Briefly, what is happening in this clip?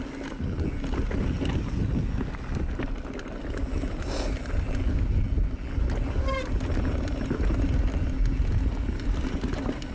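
Mountain bike riding rough dirt singletrack: continuous low rumble of wind on the rider's microphone mixed with tyre and bike rattle.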